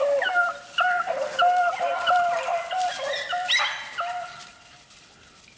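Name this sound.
dog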